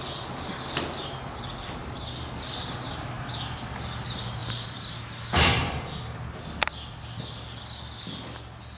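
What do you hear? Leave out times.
Small birds chirping over and over in short high calls, over a steady low hum.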